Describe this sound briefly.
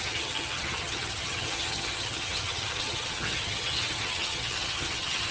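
Breaded chicken breasts sizzling in hot oil in a frying pan: a steady hiss with faint scattered crackles, the breasts done and golden on both sides.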